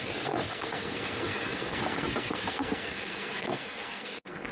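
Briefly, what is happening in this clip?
Ground meat and diced potatoes sizzling in a nonstick pan.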